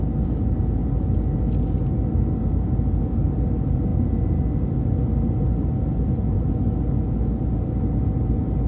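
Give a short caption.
Airbus A319-100 cabin noise heard from a window seat beside the wing on descent: a steady rush of engine and airflow noise with a constant mid-pitched whine running through it.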